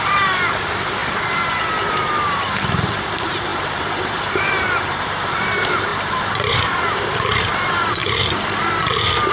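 Fallow buck groaning in the rut: a series of about six short, deep, belching groans, less than a second apart, starting about six and a half seconds in. Small birds whistle faintly before them.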